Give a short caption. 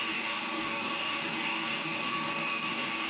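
Electric drill motor spinning up.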